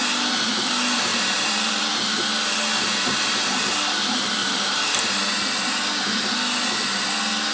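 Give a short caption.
FDM 3D printer printing: its stepper motors whine in tones that step and shift in pitch as the print head moves back and forth laying infill, over a steady fan whir.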